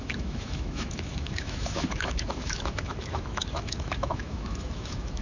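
Golden snub-nosed monkey chewing a piece of fruit: a run of small, irregular clicks.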